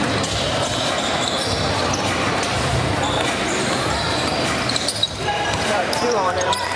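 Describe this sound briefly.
Basketballs bouncing on a hardwood gym floor during a game, with players' voices ringing in the large gymnasium.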